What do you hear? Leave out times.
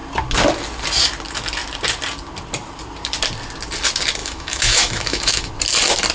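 Foil wrapper of a 2021 Panini Contenders Baseball hobby pack crinkling and tearing as it is opened by hand, with light taps and rustles from handling the box and cards.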